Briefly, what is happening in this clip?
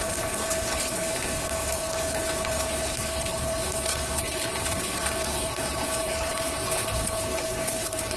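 Stick-welding arc of a WeWeld ARC 220 inverter welder burning a 4 mm E6013 rod at 120 amps.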